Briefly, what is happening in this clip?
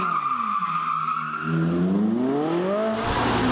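Ferrari drift car's engine falling in revs and climbing again as the car slides, with tyres squealing.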